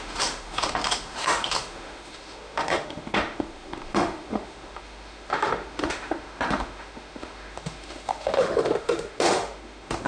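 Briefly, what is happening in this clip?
Kitchenware being put away: pots, pans, utensils and storage containers clinking and knocking against each other and the counter in irregular clusters.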